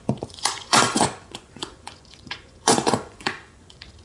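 Plastic squeeze bottle of mayonnaise being squeezed out, in two short bursts of crackling and squirting about two seconds apart, with light clicks of handling between them.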